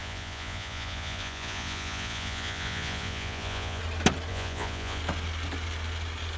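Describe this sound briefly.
A truck's engine idling steadily, a constant low hum.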